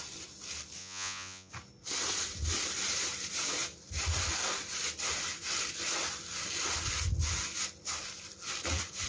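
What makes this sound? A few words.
plastic bag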